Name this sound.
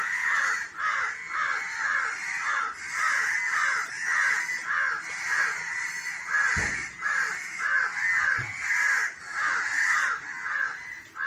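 crow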